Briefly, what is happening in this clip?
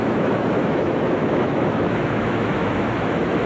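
Steady, unbroken roar of many hot air balloons being inflated at once in a huge hangar, with inflator fans and burners running together.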